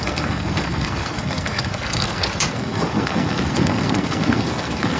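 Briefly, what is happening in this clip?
Steady rain falling on the canvas of a lavvu tent, heard from inside as an even low patter, with a few sharp clicks over it.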